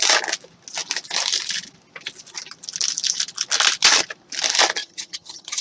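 Trading cards and their foil pack wrappers crinkling and rustling as they are handled, in irregular bursts.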